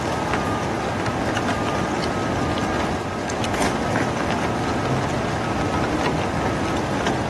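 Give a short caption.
Steady rain falling, an even patter with scattered small ticks of drops, and a faint steady tone running underneath.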